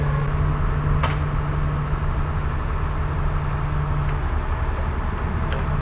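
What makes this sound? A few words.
forwarder engine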